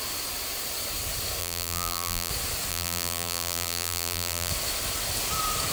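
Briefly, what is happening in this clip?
Forest canopy ambience: a steady high hiss.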